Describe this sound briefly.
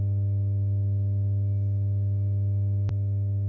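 Microwave oven transformer.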